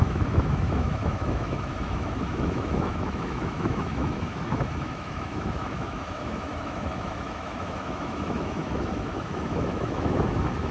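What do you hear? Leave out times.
Ford LT8000 truck engine running steadily while its hydraulic hoist raises the grain box.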